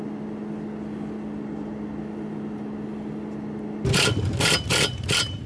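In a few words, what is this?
cordless drill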